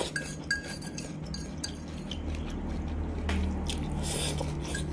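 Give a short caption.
Metal spoon clinking and scraping against a ceramic bowl as the last noodles are gathered, with close-miked chewing and crunching between the clinks.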